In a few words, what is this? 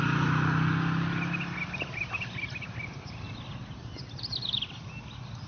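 bird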